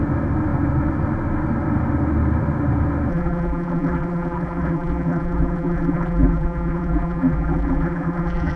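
Steady in-cabin driving noise of a Porsche Cayenne S at highway speed on a snow-covered road: an even low rumble of tyres and engine.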